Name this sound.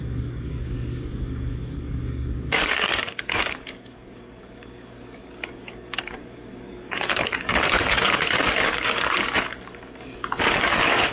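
household objects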